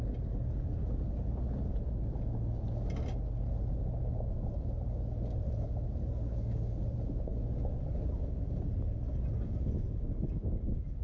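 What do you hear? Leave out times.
Four-wheel-drive vehicle's engine running steadily at low revs while it crawls along, heard through a camera mounted on the bonnet, with some wind rumble on the microphone.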